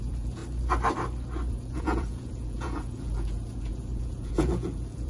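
Serrated bread knife sawing through a stack of flour tortillas: about four scratchy strokes, over a low steady hum.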